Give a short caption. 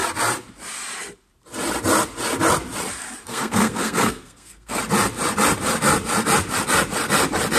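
Handsaw cutting through wooden torus-pattern skirting board along a square pencil line, in quick, even back-and-forth strokes.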